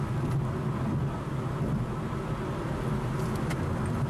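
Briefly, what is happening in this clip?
Steady low rumble of tyre and engine noise from a car driving along a highway, heard from inside the cabin.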